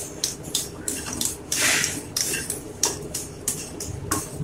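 Wooden spatula stirring dry rolled oats around a nonstick kadai: a faint run of short, irregular scrapes and taps against the pan, with one longer scrape about two seconds in. The oats are dry-toasting in the pan's leftover heat, so there is no sizzle.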